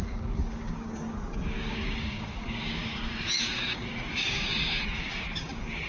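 Wind rumbling on the microphone, with two short, high bird calls, one near the start and one about three and a half seconds in.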